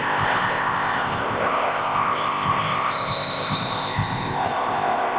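Live basketball game sounds: the ball dribbled on the court floor, with players' voices and some high squeaks.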